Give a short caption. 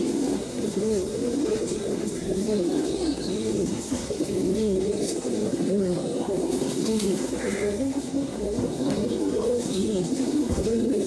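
A flock of fantail pigeons cooing, many low rolling coos overlapping without pause. A few brief sharp clicks and rustles cut in.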